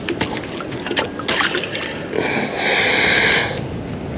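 Fishing reel running while a hooked bull shark is fought. A buzz lasts about a second near the middle, with two sharp knocks before it.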